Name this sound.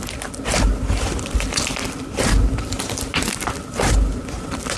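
slime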